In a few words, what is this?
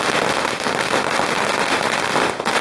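firecrackers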